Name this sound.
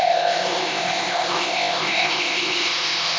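stick blender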